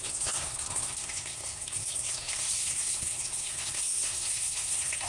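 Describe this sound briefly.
Hot oil sizzling and crackling steadily around breaded chicken pieces deep-frying in a pot.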